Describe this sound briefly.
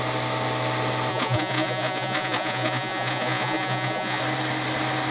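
ShapeOko 2 CNC router's spindle running with a 3 mm two-flute end mill cutting 3 mm aluminium plate: a loud, steady whine with a high tone over the noise of the cut.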